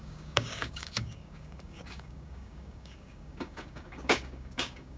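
Handling noise: about half a dozen light clicks and knocks at irregular spacing, the loudest about four seconds in, over a faint low hum.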